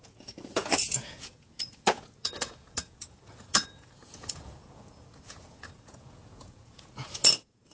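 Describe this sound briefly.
Scattered metallic clicks and clinks of a socket wrench on the steel nuts of a motorcycle's rear sprocket as they are undone, coming in short clusters with pauses between.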